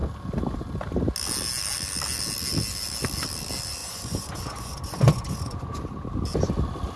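A fishing reel being cranked hard against a hooked king salmon, its mechanical whir over a low rumble of wind and boat, with small knocks and one louder knock about four and a half seconds in.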